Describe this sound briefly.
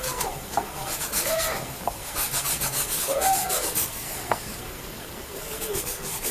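Colored pencil scratching and rubbing on a paper coloring-book page as an area is shaded in, faint and continuous.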